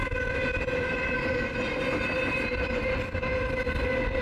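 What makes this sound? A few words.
freight train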